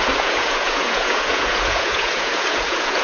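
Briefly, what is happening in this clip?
Shallow creek flowing over a stony bed: a steady, even rushing babble of water.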